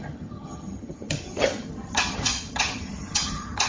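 Light, irregular clicks and knocks, about eight in the second half, from handling an electric nail drill: plugging a cord into the front of its control box and picking up the handpiece.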